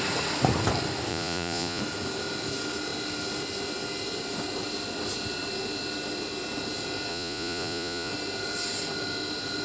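Industrial sewing machine's motor humming steadily while it is not stitching, with a brief rustle and knock of cloth being handled about a second in.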